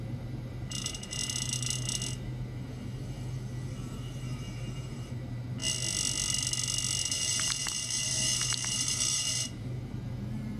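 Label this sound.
ultrasonic vibration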